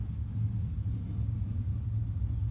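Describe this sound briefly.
Diesel locomotive engines running with a steady, deep hum.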